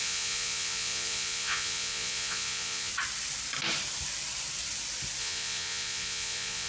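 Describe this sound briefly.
Mushrooms sautéing in a pan, a steady sizzle.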